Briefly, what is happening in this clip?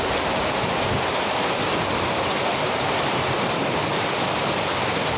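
Steady rush of churning water carrying a mass of floating plastic bottles and balls, an even noise with no distinct knocks or breaks.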